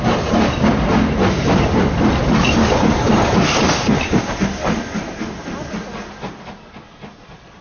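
Steam locomotive working slowly past at close range: a regular chuff of exhaust beats, about three to four a second, over a steady hiss of steam. The loudest moment, with a burst of hissing steam, comes about three and a half seconds in as it passes, then the chuffing fades and drops to faint background near the end.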